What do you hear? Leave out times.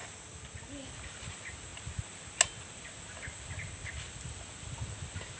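A steady high-pitched insect drone.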